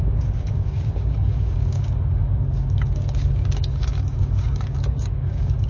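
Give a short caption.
Crinkling paper sandwich wrapper and a person chewing, over a steady low rumble.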